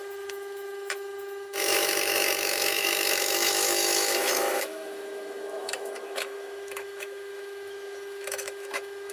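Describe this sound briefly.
Benchtop scroll saw running with a steady motor hum, its reciprocating blade cutting small discs from thin wood.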